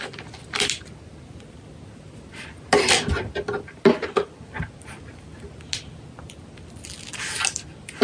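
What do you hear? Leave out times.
Small plastic LEGO pieces clicking and clattering on a tabletop as they are picked from loose piles and pressed together, in scattered sharp clicks, with short stretches of paper rustling in between.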